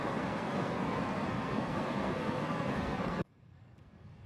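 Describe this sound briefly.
Loud, steady rush of river rapids tumbling over boulders.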